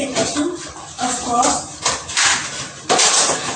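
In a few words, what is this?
spoon and pots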